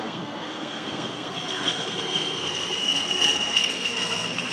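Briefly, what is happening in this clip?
A-10 Thunderbolt II "Warthog" flying past overhead. Its twin TF34 turbofans give a high whine over a rushing sound.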